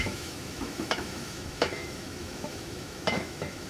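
Sliced green onions sizzling in sesame oil while a wooden spatula stirs them in a stainless steel pot, knocking against the pot about five times, some knocks with a short metallic ring.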